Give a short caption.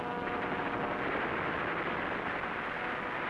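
Aircraft piston engines droning steadily, a dense noise with several held tones that drift a little in pitch, on a worn 1940s film soundtrack.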